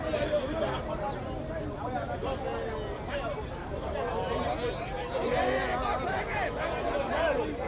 Parque Centrale, Havana, Cuba - Béisbol discussions
In Havana's Parque Central opposite Hotel Inglaterra, many men having heated discussions about béisbol.
La Habana, Cuba